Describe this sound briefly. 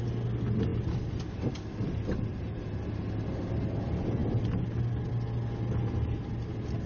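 Mitsubishi Pajero Mini's engine running, heard from inside the cabin as it drives along a rough dirt forest road, its note rising and falling with the throttle. Occasional knocks and rattles come from the bumpy road surface.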